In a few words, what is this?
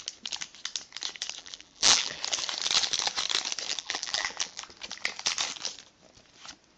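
foil wrapper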